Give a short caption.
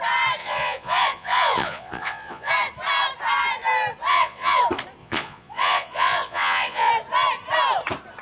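Youth cheerleading squad, young girls, loudly shouting a cheer in unison as they march, in short rhythmic calls repeated phrase after phrase with brief pauses between rounds.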